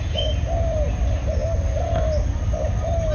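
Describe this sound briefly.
Spotted dove (terkukur) cooing in a long, steady run of low coos, with small birds chirping now and then at a higher pitch.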